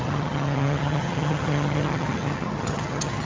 Soundscapes > Urban
Splott - Distance Scrambler Cars Bikes - Railway Street
fieldrecording, splott, wales